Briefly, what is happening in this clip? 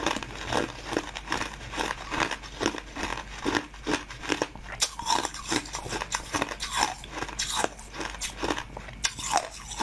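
Close-miked eating sounds: a person biting and chewing jelly sweets, with dense irregular clicks and crunches and wet mouth sounds.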